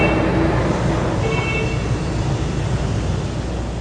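Outdoor street noise with a low vehicle rumble, slowly fading away.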